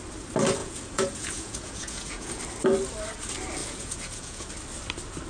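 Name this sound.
plastic bottle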